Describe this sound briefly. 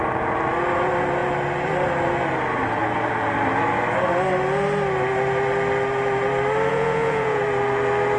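FPV quadcopter's electric motors and propellers whining.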